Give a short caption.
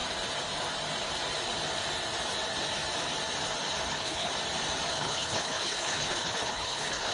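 Pillar drill running steadily, its 32 mm twist drill, ground flat at the tip, cutting a counterbore into a metal plate: a steady machine drone with steady whining tones over it.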